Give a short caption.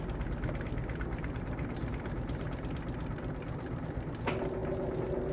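Electrolux LM13Q top-load washing machine with its basket spinning, a steady mechanical run.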